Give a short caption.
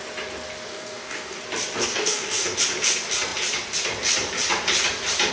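Wrought-iron balusters being worked by hand at the handrail.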